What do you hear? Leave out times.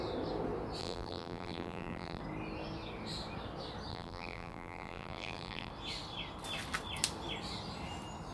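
Aircraft taking off at a distance.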